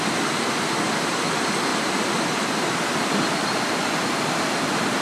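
Steady, even rush of water with no break, the sound of a riverside campsite in the rain.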